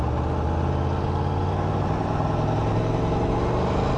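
Aprilia Tuono V4 1100 Factory's V4 engine running steadily under way in a low gear, where the rider finds it rattles a little.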